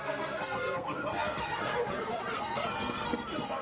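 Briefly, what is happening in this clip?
Police siren sounding a fast yelp.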